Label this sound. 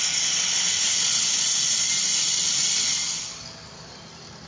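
angle grinder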